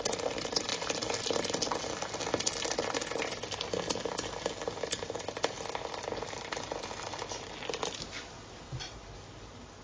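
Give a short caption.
Boiling water poured from a kettle into a pan of simmering hibiscus (sorrel) leaves, a faint bubbling, splashing crackle.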